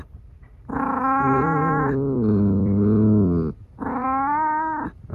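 A domestic cat's long, low growling yowl whose pitch drops partway through, followed about a second later by a second, shorter call: the warning sound of a startled cat.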